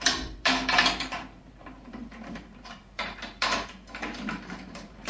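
Drum keys turning the tension rods of a 13-inch tom, loosening them towards finger tight. A series of short, irregular metallic clicks and scrapes, with the drum head ringing faintly about a second in.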